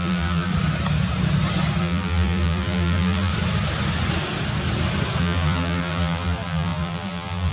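Steady low rumble, even throughout, with a thin steady high-pitched whine above it and no distinct events.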